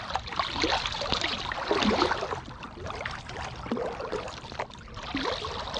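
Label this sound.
kayak paddling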